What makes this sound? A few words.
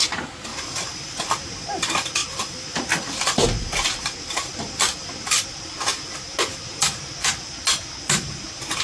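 trowel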